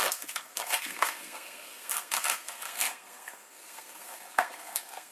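Fibrous leaf bases of a cabbage palm being snapped and torn away from the heart by hand: irregular crisp cracking and tearing, in clusters.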